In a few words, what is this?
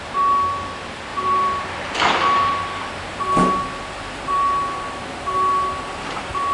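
crossing bell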